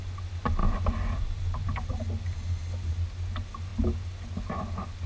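Small waves slapping and splashing against a kayak's hull, with scattered knocks, over a steady low rumble. The splashes bunch up about half a second in and again around three and a half to four and a half seconds in.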